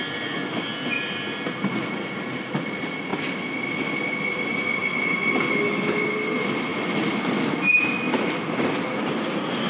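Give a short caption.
Double-deck passenger trains rolling slowly over the station's curved tracks and points.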